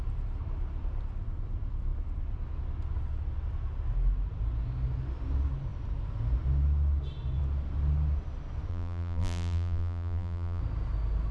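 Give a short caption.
City street ambience: a steady low rumble of traffic and street noise.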